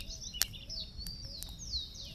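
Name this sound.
bird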